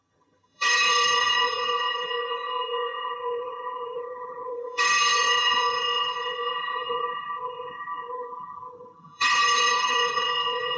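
A bell struck three times, about four seconds apart, each stroke ringing out and slowly fading. It is the consecration bell rung at the elevation of the chalice during Mass.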